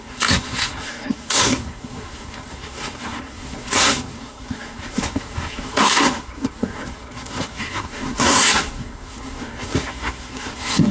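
Plastic snow shovel digging into and scraping deep, heaped snow in a string of short strokes, one every two seconds or so.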